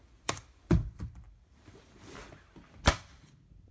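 A few sharp knocks and thuds, the loudest about three seconds in.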